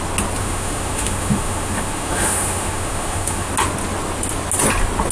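A few faint, scattered clicks and taps of small parts and tools being handled while an old calculator is taken apart.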